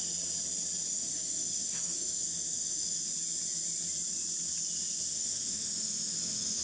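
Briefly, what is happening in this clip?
Insects droning steadily in a high-pitched, unbroken hiss, with a faint low hum underneath.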